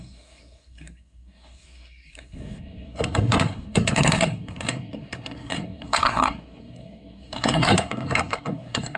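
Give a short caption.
Hard plastic clicking and knocking in irregular clusters as a front-loading washing machine's drain pump filter housing and screw-in filter cap are opened and handled.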